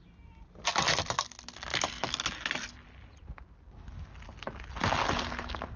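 Car tyre rolling over a plastic toy car, which snaps and cracks in a rapid run of breaks for about two seconds. About five seconds in comes a second, shorter burst of cracking as the tyre crushes a tray of raw eggs in their cardboard carton.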